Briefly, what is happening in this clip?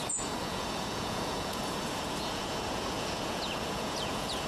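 A flock of house sparrows chirping at a seed feeder.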